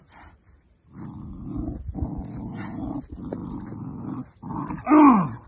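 A puppy growling in rough, broken spells as it bites and tugs during bite training. Near the end comes a short, loud vocal cry from a man that falls steeply in pitch.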